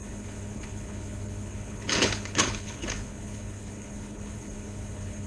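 A short cluster of knocks and clatters from kitchen things being handled about one and a half to two and a half seconds in, and a single click near the end, over a steady low hum.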